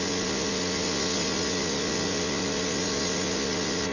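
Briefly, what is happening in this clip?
Gravity-feed pneumatic spray gun hissing steadily as it sprays wood finish, over a steady low hum.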